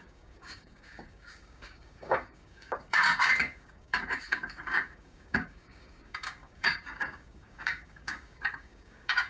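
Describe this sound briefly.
Metal parts of a Tacx Flux trainer's tension arm and frame clinking, scraping and knocking as the arm is fitted back in and worked by hand.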